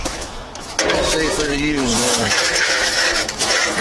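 Clicks and rattles of a metal sawhorse and a wooden board being handled and set down on gravel, with a man's drawn-out voice briefly in the middle.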